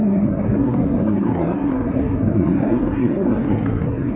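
Jet noise from an F-15 fighter's twin turbofan engines in flight: a loud, steady roar that eases slightly near the end.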